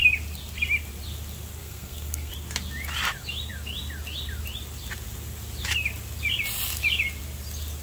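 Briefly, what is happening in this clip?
Birds chirping in runs of short, quick, repeated notes, in several bursts, over a steady low hum, with a few sharp clicks.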